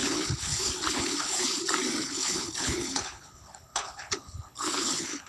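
Water buffalo being milked by hand: streams of milk squirting in quick spurts into a steel pail. The spurts stop for a second or so a little past the middle, then start again.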